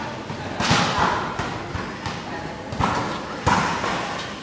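A volleyball being struck about four times, each hit a sharp thud that echoes briefly in a large hall.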